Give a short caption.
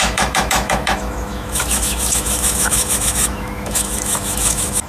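Electric arc welding on a mower's steel axle bracket.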